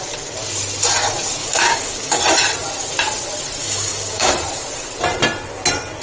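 Spatula stirring and scraping diced sweet potato in a hot frying pan with a faint steady sizzle underneath, in separate strokes, the loudest about four seconds in. Near the end come a few light clicks as a steel lid is set on the pan.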